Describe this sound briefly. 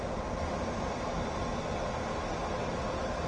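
Steady cabin noise on a Boeing 737-800 flight deck in descent: a continuous rush of airflow over the cockpit with a low engine rumble and a faint hum.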